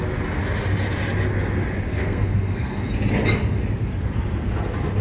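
Double-stack intermodal well cars of a slow freight train rolling past, wheels rumbling steadily on the rails. A couple of sharp bangs from the cars about one and a half and three seconds in.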